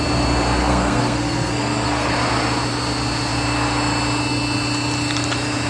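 Steady droning hum with an even rushing noise from machinery running in a car repair shop.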